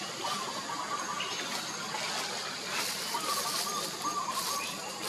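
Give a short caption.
Tropical forest ambience.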